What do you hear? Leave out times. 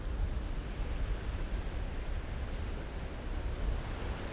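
Ocean surf washing onto a sandy beach, with wind: a steady, noisy wash over a deep rumble.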